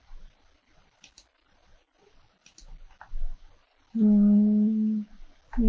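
A woman hums one steady closed-mouth "hmm" for about a second near the end, after a few faint clicks.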